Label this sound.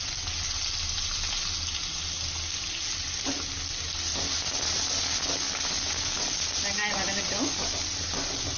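frying onions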